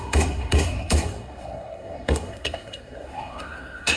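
Heavy cleaver chopping through roast duck onto a thick wooden chopping block: four quick chops in about the first second, then two more spaced out. Behind them a siren-like tone slowly glides down, then rises again.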